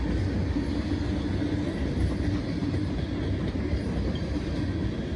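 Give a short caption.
Freight train's cars rolling past steadily, the continuous noise of steel wheels on the rails.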